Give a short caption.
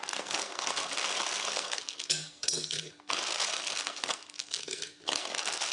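Plastic-wrapped candies being poured and handled, their wrappers crinkling in repeated bursts, as they are packed into a candy pot.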